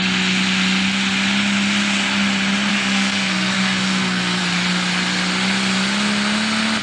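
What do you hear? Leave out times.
Turbocharged diesel engine of a super stock pulling tractor running flat out under full load as it drags the weight-transfer sled.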